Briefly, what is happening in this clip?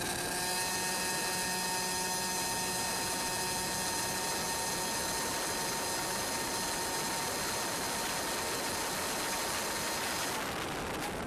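100cc two-stroke kart engine running at high revs, held steady.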